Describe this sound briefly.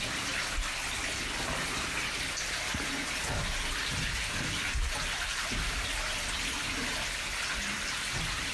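A few scattered knocks and dull thuds of boots and hands on a wooden mine ladder as a climber goes down it, over a faint steady hiss.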